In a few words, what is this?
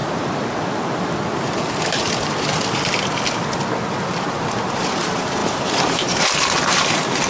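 rustling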